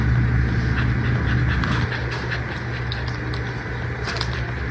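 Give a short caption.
Felt-tip marker scratching on paper in short strokes as an area is coloured in, over a steady low electrical hum.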